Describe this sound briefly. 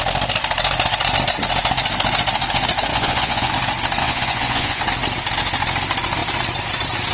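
1972 Dodge Challenger's 340 V8 idling steadily through its dual exhaust.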